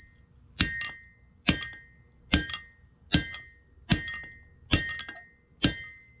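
Hammer blows driving a drift punch through the drilled hole in a steel pommel blank to open it into a ring: a steady run of ringing metal strikes, a little faster than one a second, with lighter taps between some of them.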